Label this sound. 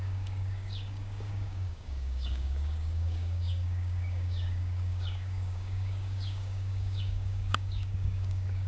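bird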